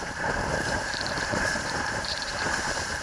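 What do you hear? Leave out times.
Wind rushing over a helmet camera and water splashing, with a few short knocks, as a kitesurfer moves through shallow surf.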